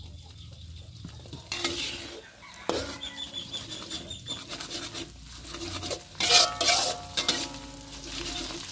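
Metal spatula scraping and clinking against a metal wok while scrambling eggs in hot oil, over a light sizzle. The strokes come irregularly, and the loudest are about two-thirds of the way through.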